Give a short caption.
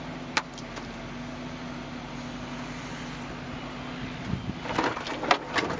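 JCB backhoe loader's diesel engine running steadily while its backhoe bucket works a pile of broken stone, with scattered knocks and clatters of rock.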